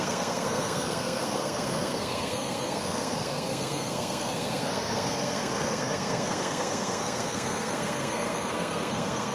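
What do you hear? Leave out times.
Hand-held LPG gas torch (spray burner gun) burning steadily, a continuous rush of burning gas that starts abruptly and holds an even level.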